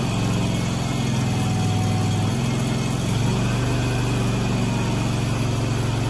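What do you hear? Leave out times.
Wood-Mizer band sawmill's engine running steadily.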